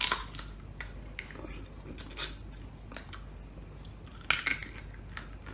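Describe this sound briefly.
Steamed crab shell being cracked and bitten open by hand and teeth, with chewing and sucking: irregular sharp crackles and crunches, with two louder bursts of cracking.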